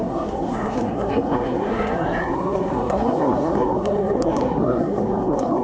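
Jet engines of a formation of BAE Hawk T1 trainers flying overhead: a loud, steady rushing noise that holds level. Faint voices come through about a half to two seconds in.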